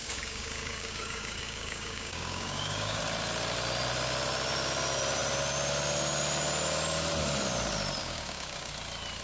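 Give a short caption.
Nissan TD27 four-cylinder turbo-diesel running.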